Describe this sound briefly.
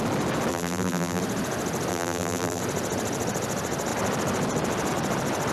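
Helicopter rotor and engine noise heard from aboard the camera helicopter: a steady, unbroken rush that does not change.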